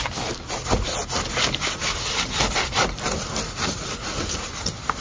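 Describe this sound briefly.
Damp microfiber rag rubbing and wiping over a plastic dash panel: a quick, faint run of scrubbing strokes.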